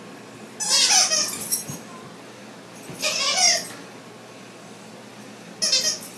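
Dog's squeaky plush toy squeezed in its mouth, giving three bursts of wavering squeaks: about half a second in, midway, and a short one near the end.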